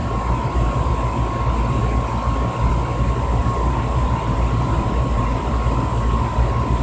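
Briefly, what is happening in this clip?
Steady background room noise: a low hum with a faint constant high whine over a soft hiss, unchanging throughout.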